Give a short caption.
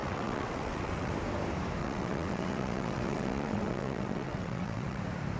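Steady road traffic noise.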